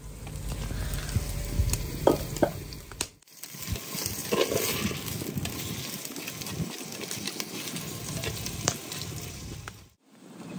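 Food frying and sizzling in hot fat, with a few sharp clicks and stirring scrapes. The sound breaks off briefly twice.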